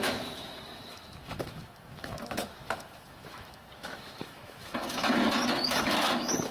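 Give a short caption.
Small metal wheels of a hand-pushed cart rattling and knocking in irregular bursts over rough asphalt.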